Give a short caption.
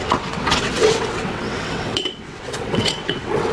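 Paper handled by hand: wrapping paper and a sheet of plain paper rustling and crinkling as they are folded and pressed, with scattered light taps and clicks on the tabletop.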